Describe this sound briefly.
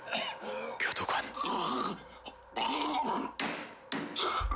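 A man coughing and groaning in pain, a string of short, strained vocal sounds with gasps between them.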